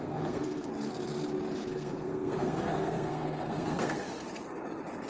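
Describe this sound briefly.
Metal-spinning machine running as its rollers press against a large iron karahi pan turning underneath, giving a steady motor hum under a gritty scraping noise with a few sharp clicks.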